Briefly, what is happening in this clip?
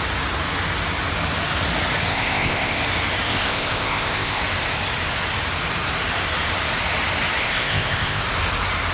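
Steady hiss of traffic on a wet, slushy road, with a low rumble underneath and slow swells as vehicles pass.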